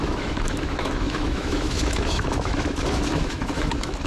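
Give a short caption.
Mountain bike descending a dirt road and rocky singletrack: wind rushing over the bike-mounted camera's microphone, tyres crunching on gravel and the bike rattling over rocks.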